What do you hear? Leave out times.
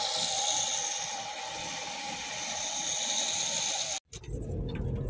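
Inside a 4x4 driving slowly along a snow-covered forest track: a steady low engine and tyre rumble with frequent small clicks and rattles from the cabin.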